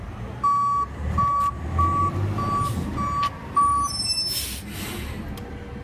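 Garbage truck's reversing alarm beeping six times at a steady pace over the low running of the truck's engine, followed by a brief hiss about four and a half seconds in.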